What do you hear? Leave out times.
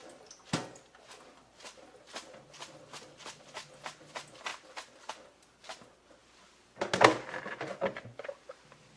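Water pouring and splashing into a stainless steel sink as soaked acacia flowers are drained in a plastic colander.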